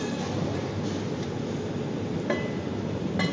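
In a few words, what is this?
tongs and pot lids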